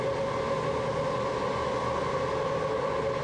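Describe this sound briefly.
No-input mixer feedback from a Behringer mixer with its outputs patched back into its own inputs, passed through a compressor and a Hologram Microcosm pedal. It holds a steady tone with a fainter tone an octave above it, over a low rumble.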